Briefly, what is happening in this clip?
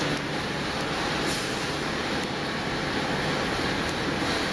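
Steady din of factory machinery running, a continuous mechanical noise with a low hum, and a few light metallic clicks scattered through it.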